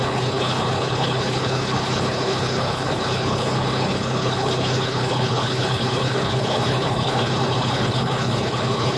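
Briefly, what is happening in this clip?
Polaris Ranger 4x4 utility vehicle's engine running steadily while driving, with a continuous hum and noise from the moving vehicle.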